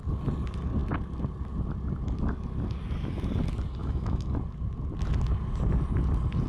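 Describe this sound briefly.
Wind buffeting the microphone of a phone carried on a moving vehicle, over a low road rumble.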